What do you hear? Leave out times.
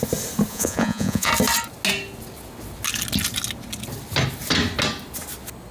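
Kitchen work: metal utensils and dishes clinking and knocking.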